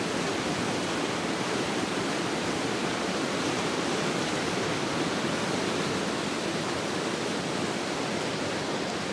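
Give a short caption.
Whitewater river rapids rushing steadily.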